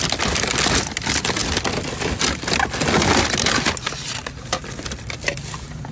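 Clear plastic bag crinkling and rustling as it is handled, with an irregular run of crackles.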